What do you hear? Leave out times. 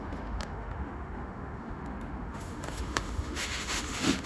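Cardboard knife box handled in the hands.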